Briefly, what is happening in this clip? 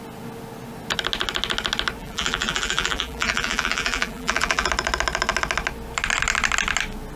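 Mechanical keyboard with lubed and filmed Black Cherry Pie linear switches, a brass plate and GMK keycaps, typed in short bursts of rapid keystrokes separated by brief pauses.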